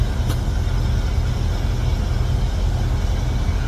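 Steady low rumble of an idling vehicle engine, with a faint click about half a second in.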